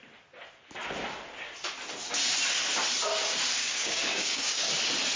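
A few knocks and some clatter, then from about two seconds in a loud, steady hiss-like noise that keeps going.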